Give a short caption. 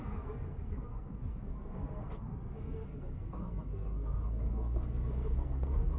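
Car engine and road noise heard from inside the cabin while driving, a low steady hum that changes pitch a few times.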